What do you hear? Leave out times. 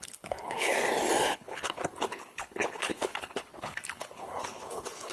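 Close-miked eating of cup ramyeon noodles soaked with rice.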